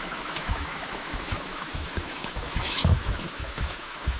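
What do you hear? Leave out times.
Steady rush of a forest stream.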